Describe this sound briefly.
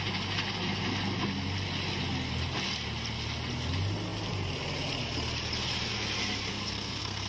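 Case backhoe loader's diesel engine running steadily while its front bucket pushes crushed stone.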